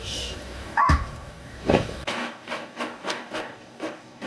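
Two short animal cries, the first about a second in and the second falling in pitch about two seconds in. Then an inkjet printer runs, feeding out paper with rhythmic clicks about three to four times a second.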